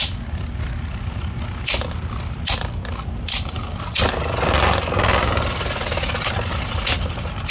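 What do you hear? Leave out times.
Two Beyblade Burst tops, one of them Divine Belial, spinning against each other in a plastic stadium.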